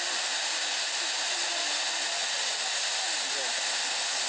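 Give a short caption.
Two hand-held tube fireworks (tezutsu hanabi) spraying fountains of sparks: a loud, steady rushing hiss.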